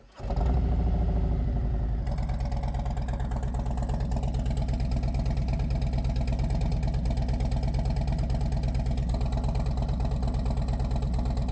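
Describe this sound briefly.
2018 Harley-Davidson Road King Classic's Milwaukee-Eight V-twin started through Tab Performance 50-caliber mufflers with Zombie baffles.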